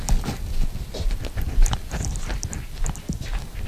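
Footsteps of hard-heeled boots on stone paving: irregular sharp clicks over a low rumble on the microphone.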